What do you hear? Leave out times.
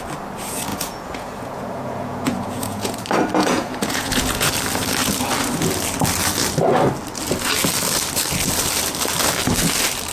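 Plastic shrink-wrap on a cardboard box being slit with a knife and peeled off, crinkling and crackling in irregular bursts. Later the cardboard box is handled and its top opened, with a few knocks on the table.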